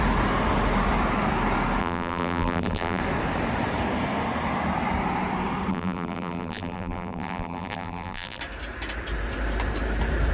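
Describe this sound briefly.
Road traffic going by: a steady wash of car and engine noise, with vehicles swelling past now and then.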